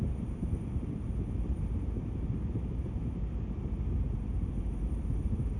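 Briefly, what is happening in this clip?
Road noise inside a moving car: a steady low rumble of tyres and engine while driving on an expressway.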